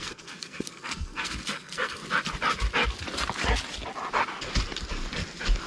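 A person breathing hard in quick, short breaths while walking, with low thuds of footsteps on the leaf-littered forest floor.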